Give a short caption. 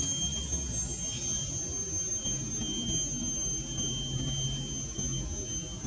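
Forest insects trilling in steady high-pitched tones. One higher tone holds throughout; a lower one starts and stops a few times; all of it sits over a low rumble.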